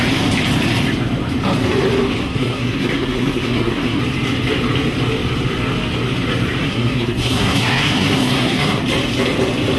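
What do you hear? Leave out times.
Tap water running into a stainless-steel sink.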